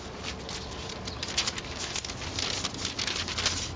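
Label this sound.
paper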